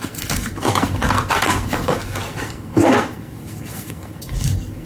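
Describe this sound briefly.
Foil trading-card packs crinkling and tearing as they are handled and ripped open by hand, in irregular bursts with short quiet gaps.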